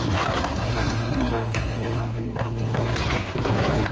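John Deere excavator's diesel engine running steadily while its bucket and thumb tear into a building's roof, with wood and roofing cracking and crunching several times.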